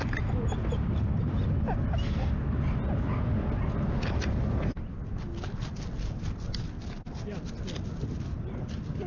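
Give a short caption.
Dogs meeting through a chain-link fence: short yips and whimpers over a steady rumble of wind and body movement on a camera worn on a dog's back.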